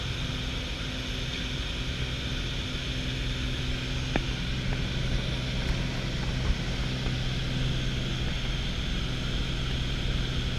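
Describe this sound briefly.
Light high-wing propeller plane's engine and propeller running steadily, heard from inside the cabin through the takeoff roll and into the climb.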